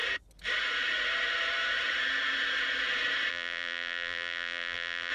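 Uniden PC68LTW CB radio receiving a steady hiss of static on an open channel between transmissions, while the operator listens for distant skip stations. The noise cuts out briefly about half a second in, then comes straight back.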